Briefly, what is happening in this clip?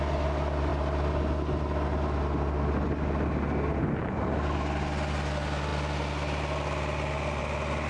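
Zetor tractor diesel engine running steadily under load while ploughing.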